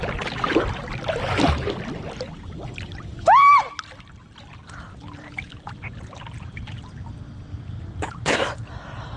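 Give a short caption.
Water splashing and sloshing around a swimmer, with short gasping breaths as her face comes up out of the pool.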